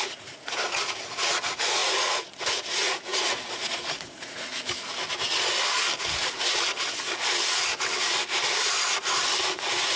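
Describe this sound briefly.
Paint brush scrubbing weathering wash over the plastic deck of a ship model in quick, irregular scratchy strokes.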